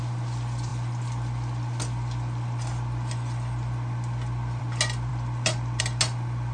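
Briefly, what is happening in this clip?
Cubed potatoes frying in butter and olive oil in a nonstick pan, a steady sizzle with many small crackles and spits. A steady low hum runs underneath.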